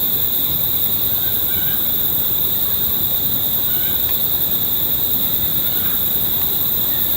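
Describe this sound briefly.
Steady high-pitched insect chorus from the forest, droning without a break, with a few faint short bird chirps scattered through it.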